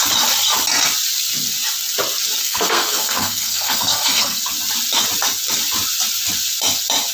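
Perforated steel spatula stirring and scraping chopped vegetables sautéing in oil in an iron kadai: a steady sizzle with irregular scrapes and clinks of metal on the pan.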